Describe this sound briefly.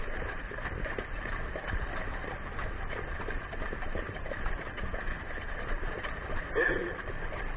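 Steady wind rumble on the microphone of a camera riding on a trotting sulky at racing speed.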